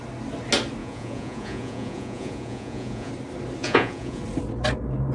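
Two sharp knocks about three seconds apart, with a fainter one near the end, over steady room hiss: a small ceramic bowl knocking on a wooden table as a khinkali dumpling is pleated by hand inside it.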